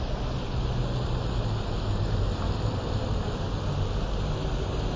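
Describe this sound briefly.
Steady rush of water from a pond fountain, over a low hum of street traffic.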